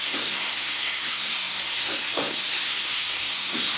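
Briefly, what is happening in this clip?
Shrimp and carrot slices sizzling in oil in a nonstick wok, with a steady hiss. A wooden spatula stirs and scrapes through them, making short, irregular light knocks against the pan.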